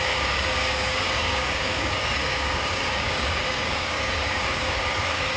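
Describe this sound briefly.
Sawmill machinery running steadily: a continuous mechanical hiss with a few faint steady tones underneath.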